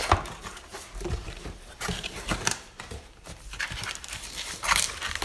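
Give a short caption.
Cardboard shipping box being handled and its flaps folded open.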